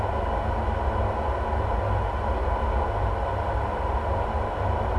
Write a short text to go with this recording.
contact microphones on a fence near dam